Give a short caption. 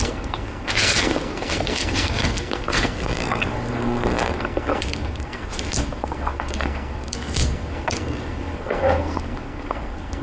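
Close-up eating sounds: chewing and wet mouth noises, with crackles and clicks as shell is peeled off a boiled duck egg.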